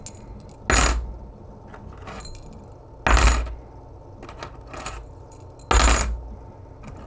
Sound effects > Objects / House appliances
OBJKey-Blue Snowball Microphone, CU Keys Drop, Pick Up Nicholas Judy TDC
Keys dropping and picking up.